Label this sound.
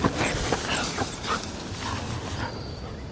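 dog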